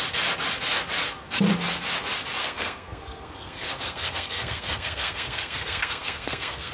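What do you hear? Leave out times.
Hand wet-sanding of the painted steel front panel of a Daihatsu Zebra Espass with sandpaper and soapy water, to prepare the old paint for repainting: quick, steady rasping strokes, with a few sharp knocks against the panel along the way.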